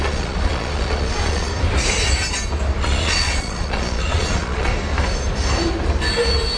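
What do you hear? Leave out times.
Cascade and Columbia River Railroad freight train rolling by, its wheels squealing on and off in high, shifting tones over a steady low rumble.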